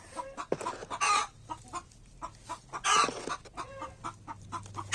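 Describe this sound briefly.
Chickens clucking in short, repeated calls.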